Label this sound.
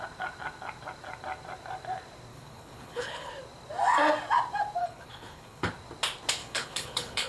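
laughter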